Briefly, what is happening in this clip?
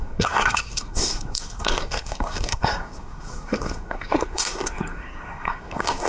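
Close-miked eating sounds: wet chewing and mouth clicks as a soft-boiled egg is eaten.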